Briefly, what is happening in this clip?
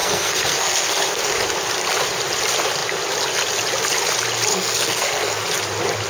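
Fast white water rushing steadily around an open canoe running a rapid.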